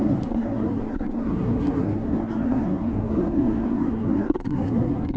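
Motorcycle engine running at a steady cruising speed while riding, held at one even pitch, with wind rumble on the microphone.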